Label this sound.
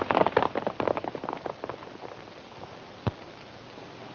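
horse hooves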